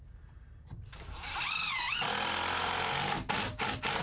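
Cordless impact driver driving a structural screw up into a wooden girder. The motor winds up with a wavering whine about a second in and hammers steadily for about two seconds, then gives several short trigger bursts as the screw is seated.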